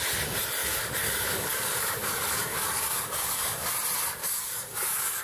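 Nickel Plate Road 765, a 2-8-4 Berkshire steam locomotive, moving slowly in reverse: a steady hiss of steam with repeated exhaust chuffs about twice a second over the low rumble of the wheels on the rail.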